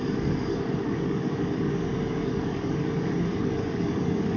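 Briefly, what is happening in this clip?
Steady mechanical drone with a constant low hum running unbroken, room background from something like a fan or air-conditioning unit.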